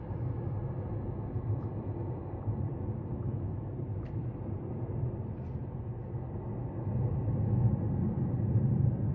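Road and tyre rumble of a moving VW ID.3 electric car, heard from inside the cabin, with no engine sound; it grows louder about seven and a half seconds in as the car picks up speed.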